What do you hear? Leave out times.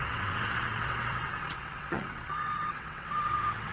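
TL1500 telescopic wheel loader's engine revving up and down as it works the bucket and drives.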